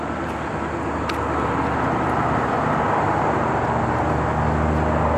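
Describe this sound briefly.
Outdoor background noise: a broad rushing sound that swells and fades and swells again, over a steady high drone.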